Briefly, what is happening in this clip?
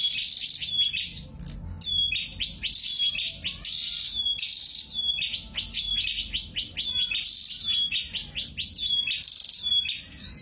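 A pair of caged prinias (prenjak) singing.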